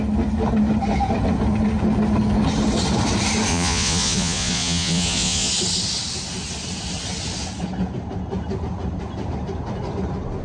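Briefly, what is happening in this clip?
Narrow-gauge steam locomotive passing close with its train, the sound building as it nears.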